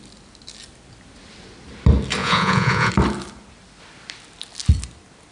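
A cleaver knocks on a wooden cutting board, then scrapes for about a second through minced raw shrimp on the board, ending in a second knock. A couple of softer knocks follow.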